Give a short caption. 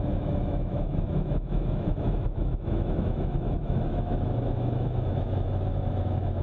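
A road vehicle driving on, its engine and road noise running steadily, the engine's pitch drifting gently up and down.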